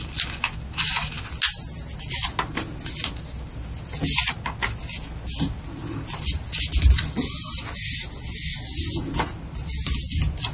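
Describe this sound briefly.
A sheet of origami paper rustling and crackling faintly in short, scattered bursts as it is folded inward and the crease is pressed flat with the fingers.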